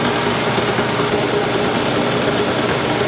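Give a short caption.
Old horizontal milling machine running without cutting, its motor and freshly reassembled spindle giving a steady hum with a few constant tones. It is a test run to see whether the spindle bearings are set right.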